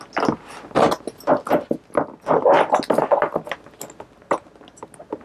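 Rustling and small clicks and clinks of a Louis Vuitton Keepall 55 duffel bag being handled and unwrapped, its protective plastic and metal strap hardware moving, busiest about half a second in and again around two and a half to three and a half seconds in.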